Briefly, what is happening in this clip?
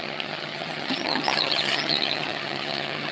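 Steady rush of a small river's flowing water, with several brief splashes on top.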